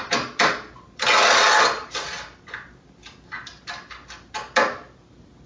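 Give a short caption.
Tarot cards being shuffled: a run of sharp card snaps and clicks.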